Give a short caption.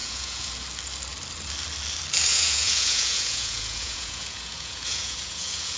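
Nutria meat sizzling as it roasts on a rotisserie spit, its fat and juices hissing.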